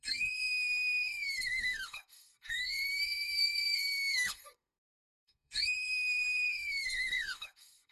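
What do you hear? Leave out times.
A girl's shrill scream, repeated over and over.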